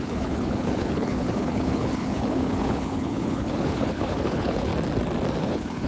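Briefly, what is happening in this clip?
Motorcycle engines running at road speed with wind noise on the microphone.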